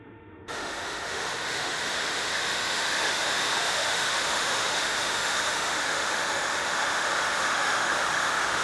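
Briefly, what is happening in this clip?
Model train running on its layout track.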